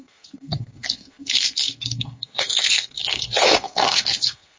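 Foil wrapper of a trading-card pack being torn open and crinkled: a run of short, noisy rips and rustles over about three seconds, loudest a little past the middle.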